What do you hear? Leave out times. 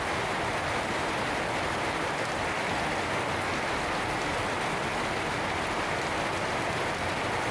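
Rain falling steadily on garden foliage and a wet paved yard: an even, unbroken hiss.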